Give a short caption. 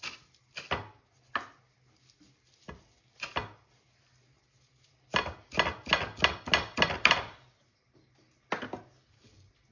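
Kitchen knife chopping fresh parsley on a wooden cutting board: runs of quick knocks of the blade against the board, broken by pauses.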